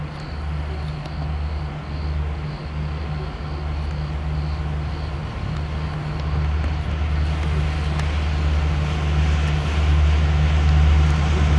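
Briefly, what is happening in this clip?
Diesel locomotives hauling a passenger train, drawing close and passing: a steady low engine drone that grows louder throughout.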